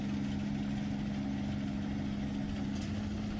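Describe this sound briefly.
8060 rice combine harvester running steadily as it cuts through the paddy, its engine and machinery a constant low drone.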